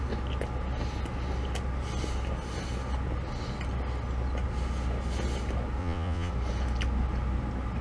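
A steady low hum throughout, with faint scattered crunches and clicks of someone chewing a bite of burger dipped in spicy sauce and crunchy potato crumbles.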